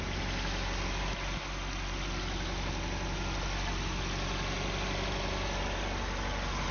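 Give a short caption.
MerCruiser 3.0-litre four-cylinder sterndrive engine idling steadily, run out of the water on motor muffs.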